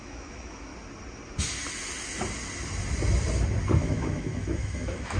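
Air hiss starting suddenly about one and a half seconds in, then a growing rumble with several clunks and a heavy thud near the end, from a JR 201 series electric commuter train standing at the platform as its pneumatic doors close before departure.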